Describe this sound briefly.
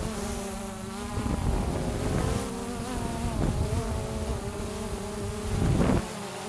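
Quadcopter drone's propellers buzzing steadily.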